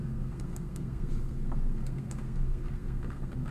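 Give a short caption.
Irregular light clicks and key taps from a computer mouse and keyboard, over a low steady hum.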